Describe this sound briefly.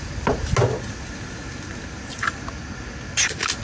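Eggs being cracked for scrambling, a few separate sharp taps.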